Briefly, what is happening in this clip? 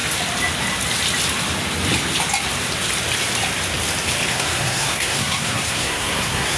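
Steady rain falling, with water streaming off the roof edge just above and many scattered sharp drip sounds.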